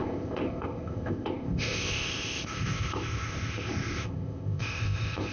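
Ratchet clicking a handful of times on a hub puller's forcing screw, then a power tool running in two spells of about two seconds each with a short break between, as the puller is wound onto a seized SAF hub.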